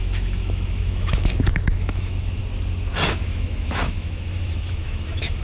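Walking with scuffing footsteps and clicks and knocks from handled items, over a steady low rumble; a sharp click about one and a half seconds in is the loudest sound, followed by two scuffing steps.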